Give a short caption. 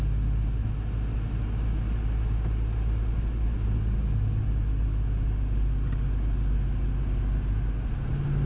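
2021 Ram 1500 TRX's supercharged 6.2-litre V8 running while driving, a steady low drone.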